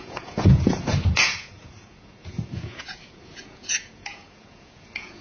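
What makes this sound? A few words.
pouring water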